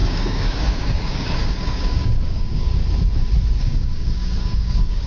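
Steady loud rush of muddy floodwater and rain, heard from inside a car, with a deep rumble underneath. A thin, steady high tone joins in about one and a half seconds in.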